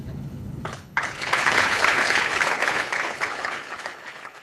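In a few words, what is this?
applause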